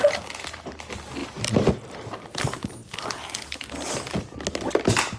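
Cardboard box and foil wrapper crinkling and rustling as a foil-wrapped sweet is taken out of its box, with a few sharper rustles about one and a half seconds in and near the end.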